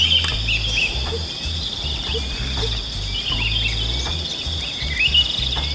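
Steady high-pitched insect buzz, with short bird chirps over it, the most in the first second and about halfway through, and a low uneven rumble beneath.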